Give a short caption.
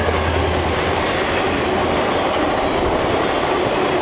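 Diesel locomotive's multi-note air horn sounding a long held chord that drops in pitch as the engine passes, given as a horn show.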